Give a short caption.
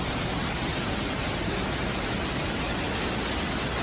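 Flash-flood water rushing down a street: a loud, steady rush of water noise.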